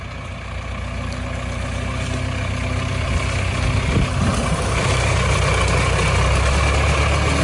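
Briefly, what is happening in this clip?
John Deere tractor running steadily while pulling a one-row corn picker through standing corn, with the picker's mechanism clattering.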